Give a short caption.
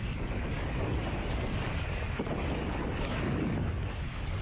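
Strong wind buffeting the microphone of a camera on a windsurfing rig sailing at speed, over a steady rush of water and chop against the board.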